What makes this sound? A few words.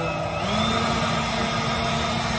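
leaf blower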